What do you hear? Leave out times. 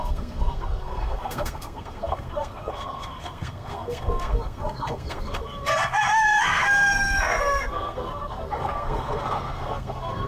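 Flock of chickens clucking steadily.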